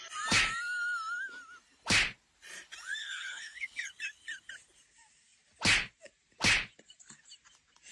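Cats squabbling: a wavering yowl about half a second in and a shorter one a few seconds later, with four sharp hisses.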